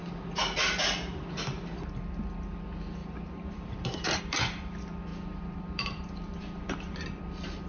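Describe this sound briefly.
A metal spoon and chopsticks clinking and scraping against a stoneware ttukbaegi pot and table dishes while eating, with a handful of sharp clinks spread through. A steady low hum runs underneath.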